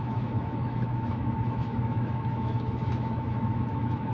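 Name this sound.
machine hum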